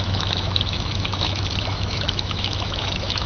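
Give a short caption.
Garden water fountain trickling and pouring steadily.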